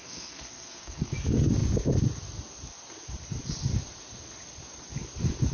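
Wind buffeting the microphone in irregular low gusts, strongest about one and a half seconds in and again near the end, over a steady high drone of insects.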